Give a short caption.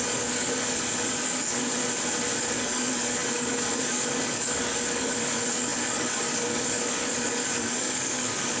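Steady machine hum with a high whine throughout, from a motor such as a fan. A few faint sharp crunches of a cleaver cutting through crisp roast duck skin on a wooden board.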